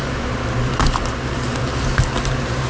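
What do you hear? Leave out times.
Trading cards and hard plastic card holders being handled: irregular sharp clicks, taps and rustles, over a steady low hum.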